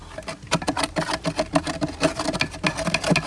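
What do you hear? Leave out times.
Rapid scraping and clinking of a metal spoon and fingers against a large metal cooking pot, digging out cooked rice and the burnt crust stuck to the pot's bottom.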